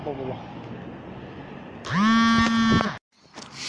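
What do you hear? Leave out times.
Street traffic noise, a car passing close by and fading away.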